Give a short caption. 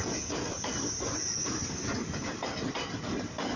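JR 205 series electric commuter train passing at close range, its wheels clicking irregularly over the rail joints.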